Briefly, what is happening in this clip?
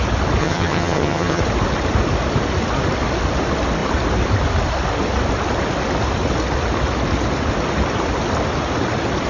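Rapids of a rocky river rushing over and between boulders: a steady, even rush of whitewater.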